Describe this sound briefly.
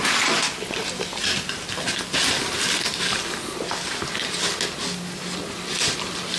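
Hands handling a hollow plastic egg-shaped sweet container and wrappers.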